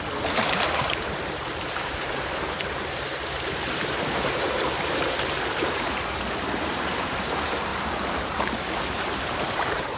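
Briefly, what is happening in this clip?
Steady hiss of running water.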